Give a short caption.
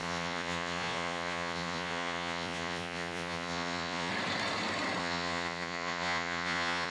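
Model railway locomotives running round the layout, a steady whirr and rattle of small electric motors and wheels on the rails.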